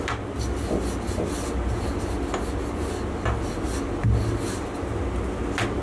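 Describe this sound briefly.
A wooden rolling pin rolling out a flour-dusted, potato-stuffed paratha on a granite countertop: a steady rubbing and scraping as the pin goes back and forth, with occasional light clicks.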